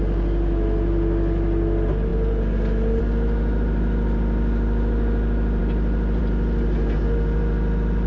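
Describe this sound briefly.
Skid steer engine running steadily under working load, heard from inside the cab, with a steady whine that dips and rises in pitch now and then as the bucket works.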